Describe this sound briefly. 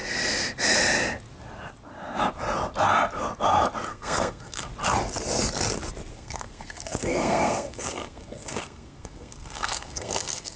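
Close-miked chewing of a full mouthful of batter-fried, syrup-soaked Indian milk sweets: crisp crunching and dense small wet clicks.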